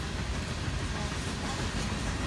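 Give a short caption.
Freight train cars (boxcars, a tank car, covered hoppers and trailers on flatcars) rolling past: a steady noise of steel wheels running on the rails and the cars rattling.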